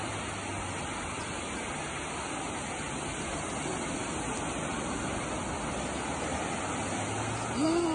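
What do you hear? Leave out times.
Ocean surf breaking on a beach, a steady wash of noise, with patchy low rumble underneath.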